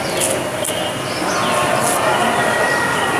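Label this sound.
animal call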